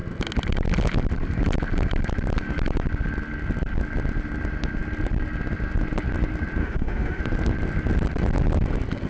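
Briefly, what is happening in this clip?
Onboard sound of a racing minibike running at speed: its engine note buried under loud wind buffeting on the camera's microphone, with frequent sharp knocks and rattles.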